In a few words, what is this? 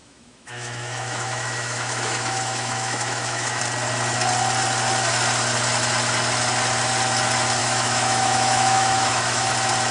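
lathe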